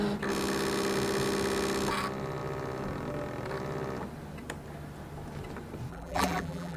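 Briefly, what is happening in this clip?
Brother ScanNCut DX cutting machine half-cutting heat transfer vinyl: its motors whir as the blade carriage and mat move.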